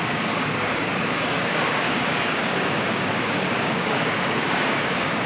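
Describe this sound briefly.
Bottle production machinery running, a loud, steady, even rushing noise with no distinct beats or tones.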